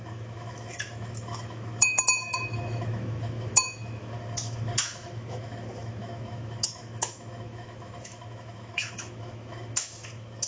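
Eggs being tapped on the rim of a ceramic bowl and cracked open one after another: sharp taps and clicks of shell, with a ringing clink of the bowl about two seconds in.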